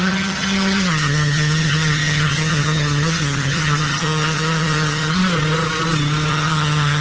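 Orbital sander with 60-grit paper running against hardened epoxy fairing compound on a sailboat keel, a steady motor hum with a gritty hiss over it. Its pitch dips and recovers several times.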